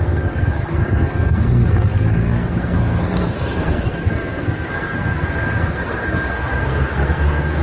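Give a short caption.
Street traffic.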